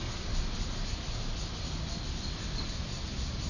中山區集英里, Taipei City - Cicadas
Traffic Sound, Cicadas, Hot weather, Aircraft flying through
Sony PCM D50+ Soundman OKM II
Taipei City, Taiwan, 26 June 2014